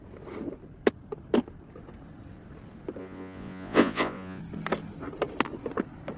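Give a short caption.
Sharp plastic clicks and knocks as the white plastic housing of a Panasonic MX-101SG1 blender base is pried apart and handled.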